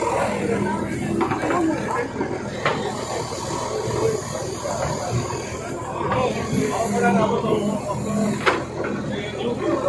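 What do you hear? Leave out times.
Indistinct voices of a crowd of people talking over one another, with a couple of short sharp clicks.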